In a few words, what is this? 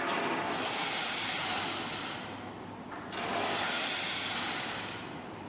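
paint scraper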